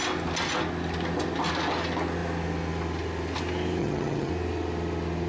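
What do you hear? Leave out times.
Komatsu PC45MR mini excavator's diesel engine running steadily.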